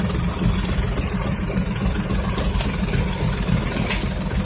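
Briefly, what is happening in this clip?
Six-wheel dump truck's diesel engine running loud through large aftermarket exhaust pipes while the tipper bed is raised.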